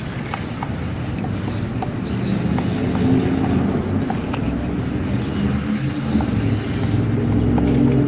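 Radio-controlled toy excavator working its arm and bucket: a whir of small electric motors and gearboxes whose pitch shifts as the movements change, growing louder near the end.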